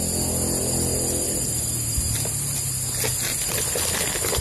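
A steady low hum that fades out over the first second and a half, then a run of small clicks and rustles near the microphone from about three seconds in: hands handling fishing tackle, with the hook being baited.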